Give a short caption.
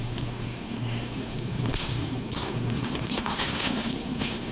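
Clear plastic shrink-wrap being torn open and peeled off a paperback book: irregular crinkling and crackling, with a few sharper, louder rips.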